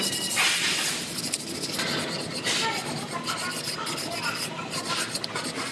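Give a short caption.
Sandpaper on a hand sanding block scraping back and forth over cured body filler on a Jeep Wrangler's front fender corner, in a fast run of strokes. The filler is being block-sanded down to shape.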